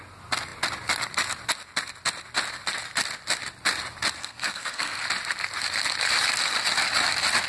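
A clear plastic bag crinkling and crackling in quick, irregular clicks as it is shaken and tapped around a dried onion seed head to knock the seeds loose. The sound eases into a softer, steadier rustle in the last few seconds.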